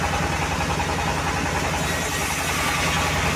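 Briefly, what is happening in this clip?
Engine of a homemade bandsaw mill running steadily, with an even, fast firing rhythm.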